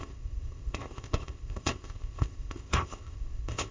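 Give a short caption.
Small 3D-puzzle pieces handled and fitted together by hand: irregular light clicks and taps with some scraping and rubbing, one louder knock late on. A steady low hum runs underneath.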